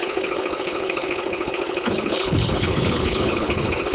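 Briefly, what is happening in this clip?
Tractor diesel engine running steadily at low revs, with an even clattering beat.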